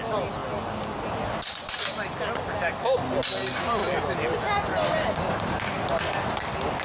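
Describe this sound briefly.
Steel training swords clashing in a fencing bout.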